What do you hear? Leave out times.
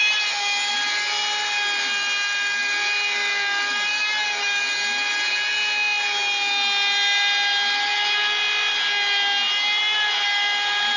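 Bosch Colt palm router on a CNC Mogul cutting bamboo with a two-flute bit: a steady high motor whine over a rasping cutting noise that swells and fades in a regular rhythm.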